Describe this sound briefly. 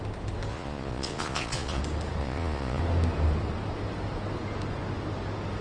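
Outdoor town street ambience.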